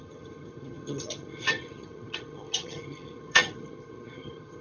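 A few faint, sharp clicks and taps, about one a second, from a screwdriver and a GFCI receptacle being handled while the load-terminal screws are freed, over a faint steady hum.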